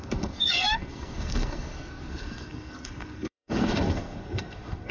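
Knocks and bumps on a bass boat's deck over a steady wind-and-water hiss, with a brief high chirp falling in pitch about half a second in. The sound cuts out for a moment past the middle, and the loudest knock comes right after.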